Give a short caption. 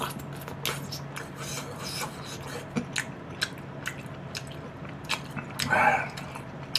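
Close-miked eating of spicy tteokbokki.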